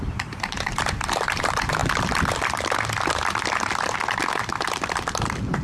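A small audience applauding: scattered claps start just after the beginning, build to a full round of applause within about a second, and thin out near the end.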